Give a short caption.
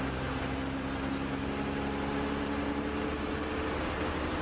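MSRTC Hirkani bus's diesel engine running under way, heard from inside the driver's cab.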